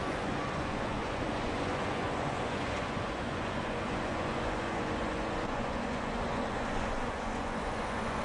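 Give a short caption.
New Holland CR twin-rotor combine harvesters running steadily while cutting and threshing rapeseed, a constant loud machine drone.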